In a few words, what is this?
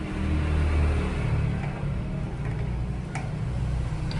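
nuts and bolts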